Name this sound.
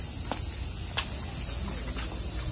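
cicadas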